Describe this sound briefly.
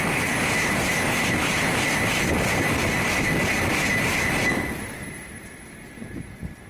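Shinkansen bullet train passing at high speed.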